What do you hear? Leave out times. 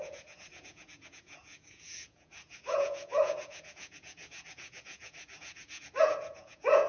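Brown colouring pencil rubbing on workbook paper as a picture is shaded in: faint and steady, broken by a few brief louder sounds that mostly come in pairs.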